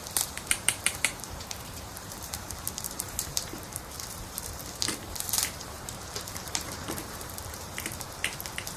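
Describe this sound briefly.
Hard plastic toy kitchen pieces being handled and tapped together: scattered sharp clicks and taps.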